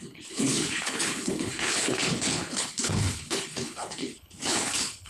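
Wrapping paper on a gift box rustling and crinkling in irregular bursts as hands rub and press over it, with a single dull thump about halfway through.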